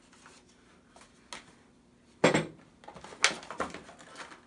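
Stiff plastic battery packaging clicking and clattering as Milwaukee M18 batteries are pulled free and handled, with one loud knock about two and a half seconds in as a battery is set down on the wooden table, then a run of smaller clicks.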